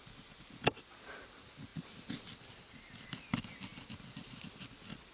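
A knife scoring a whole plaice on a wooden cutting board: light ticks and a few sharp knocks of the blade on the board, the sharpest about a second in.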